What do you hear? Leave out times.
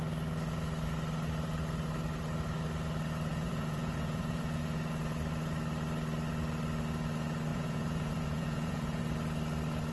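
Piston engine and propeller of a Super Cub–style bush plane, heard from inside the cockpit.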